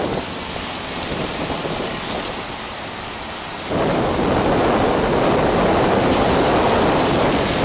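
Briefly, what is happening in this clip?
Wind buffeting the microphone over the rush of surf, with a faint steady drone from the distant propeller aerobatic planes overhead.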